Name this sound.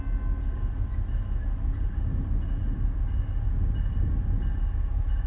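crossing bell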